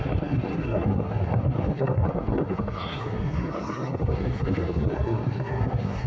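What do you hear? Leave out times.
Motorcycle ride on the open road: wind buffeting the microphone over the motorcycle's running engine, a steady loud rush.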